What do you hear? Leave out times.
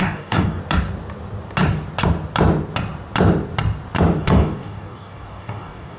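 Forged axe striking a stained oak blank on a wooden chopping block.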